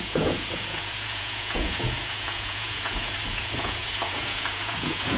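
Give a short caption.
Sliced peppers, courgette, carrot and mushrooms sizzling steadily as they stir-fry in a hot wok.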